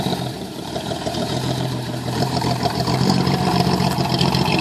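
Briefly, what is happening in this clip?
1951 GMC pickup's engine running as the truck is driven.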